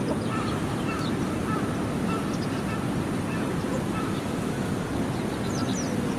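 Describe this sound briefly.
Steady outdoor background noise, a low hum of distant traffic and wind, with scattered faint high bird chirps.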